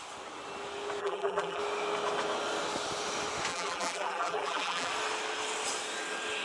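Turbofan engines of a Boeing 737 on final approach: a steady rushing whine that swells about half a second in and stays loud.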